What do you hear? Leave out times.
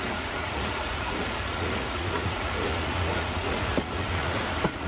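Heritage train pulling slowly away from a station, heard from inside the rear cab: a steady low rumble and hum that grows gradually louder, with a few short knocks.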